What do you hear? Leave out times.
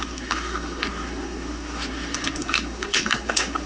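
Hand screwdriver backing small screws out of the plastic lid of a locking shopping-cart wheel.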